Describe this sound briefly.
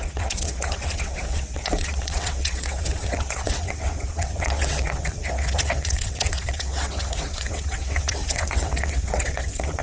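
Golden retriever puppies eating soft food off a plate: a steady stream of small, irregular wet clicks and smacks of chewing and licking, over a steady low hum.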